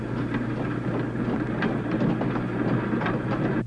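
Small railroad handcar rolling along the track, its wheels making a dense clatter of sharp clicks on the rails; the clatter cuts off abruptly near the end.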